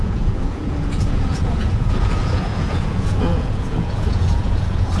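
Open-sided golf-cart shuttle driving along a paved path: a steady low rumble of the moving cart, with a faint steady whine running underneath.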